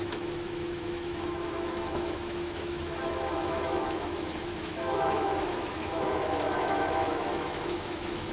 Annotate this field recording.
sound of ice hail, passing train and storm, all of that while listening Crawl Unit / Drone 2